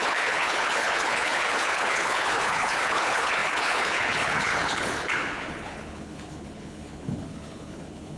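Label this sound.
applause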